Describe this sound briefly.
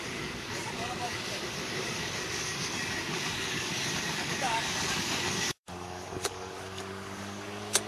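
Steady low rumble of road traffic, with faint distant voices.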